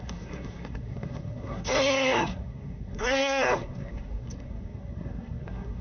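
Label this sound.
cat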